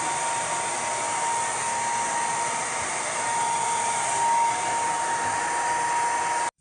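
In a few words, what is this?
hair dryer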